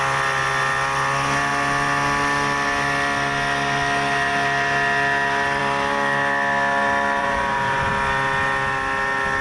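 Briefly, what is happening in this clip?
Yamaha 8 hp outboard motor running steadily while pushing the boat along.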